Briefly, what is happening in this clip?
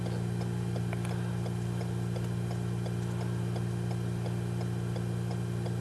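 A vehicle idling with a steady low hum, with a light, regular ticking running over it.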